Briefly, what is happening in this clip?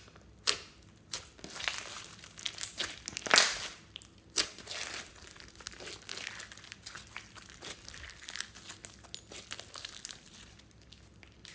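Hands squishing, pressing and folding a large lump of glossy slime mixed with small beads, giving irregular clusters of short, sharp sticky sounds.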